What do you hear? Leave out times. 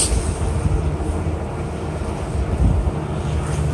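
A wet foam sponge pressed down repeatedly into water in a glass bowl: soft squelching and handling noises with a few light knocks, over a steady low rumble.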